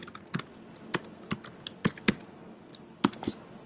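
Typing on a computer keyboard: a quick, irregular run of about a dozen keystrokes, stopping about half a second before the end.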